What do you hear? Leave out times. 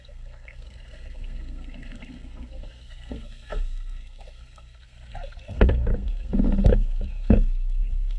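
Pool water and scuba exhaust bubbles heard underwater.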